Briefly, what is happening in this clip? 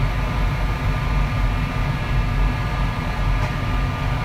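A commercial wok stove runs with a steady roar, with a few faint steady whines over it, while battered mushrooms deep-fry in its wok.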